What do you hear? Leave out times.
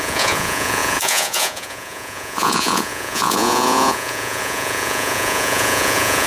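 Steady mechanical hum of a running motor or engine.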